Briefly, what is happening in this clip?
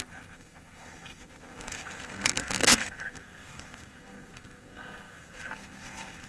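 Loud, distorted rush of wind and electric ducted fan noise picked up by a small camera riding on a Sapac Typhoon 70mm EDF model jet in low flight.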